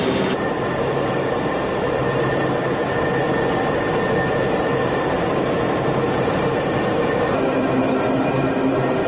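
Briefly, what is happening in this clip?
Steady drone of the LC-130H's four Allison T56 turboprop engines and propellers, heard from inside the aircraft, with several fixed humming tones. The tone of the drone shifts abruptly several times.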